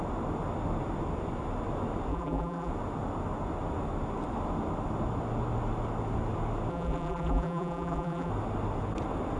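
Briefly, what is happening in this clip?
Steady road noise inside a moving car's cabin.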